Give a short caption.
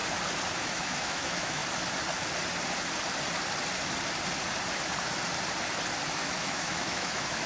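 Small rocky forest stream running steadily, water splashing down short cascades between boulders.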